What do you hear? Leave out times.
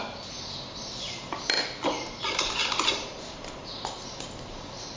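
Kitchen utensils, a spoon and a silicone spatula, clinking and scraping against a glass dish and a ceramic serving dish, with several short, sharp clinks scattered irregularly through.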